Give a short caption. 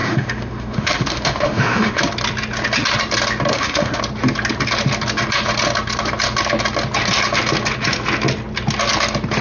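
Two dogs eating dry kibble from plastic slow-feeder bowls: a fast, continuous clatter of kibble rattling against the bowls' ridges and crunching, with a few short pauses.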